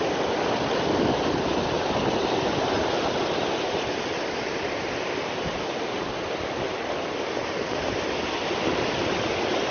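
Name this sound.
river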